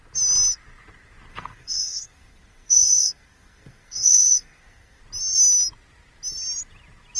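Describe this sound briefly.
Small songbird calling at its nest.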